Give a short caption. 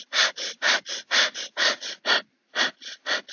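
A person imitating a dog panting.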